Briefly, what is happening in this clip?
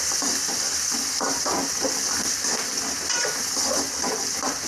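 Peanuts, onion, green chillies, roasted chana dal and fresh curry leaves frying in hot oil in a kadai: a steady sizzle.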